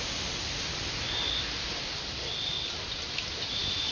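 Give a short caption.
An insect chirping outdoors at night.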